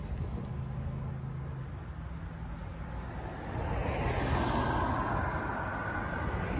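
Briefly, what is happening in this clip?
Road traffic: a low steady rumble.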